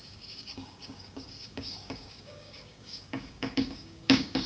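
Chalk writing on a blackboard: faint scratching and tapping strokes, with a few sharper chalk taps near the end.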